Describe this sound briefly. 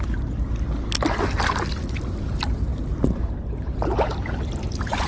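Water splashing and sloshing in short, irregular bursts as a landing net holding a freshly caught flounder is worked at the surface.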